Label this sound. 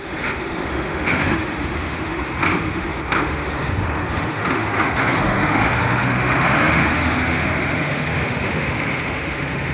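tractor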